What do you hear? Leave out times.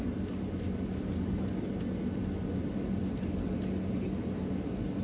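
Jet airliner cabin noise heard from a window seat over the wing while the plane taxis: a steady low engine rumble with a constant hum running under it.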